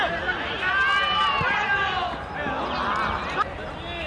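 Shouted calls from players on an open football pitch during play: several loud, high-pitched shouts, the longest about a second in, over outdoor background noise.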